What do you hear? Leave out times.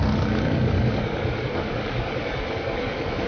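Royal Enfield Classic 350's single-cylinder engine running steadily under way, with road and wind noise.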